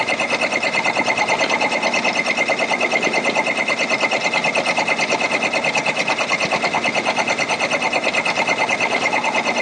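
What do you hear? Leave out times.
Baby Lock multi-needle embroidery machine stitching through a cap held in its cap frame, in a fast, even needle rhythm.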